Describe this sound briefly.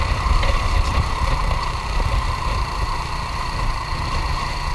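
Motorcycle engine running steadily while riding: a steady engine tone over a heavy low rumble.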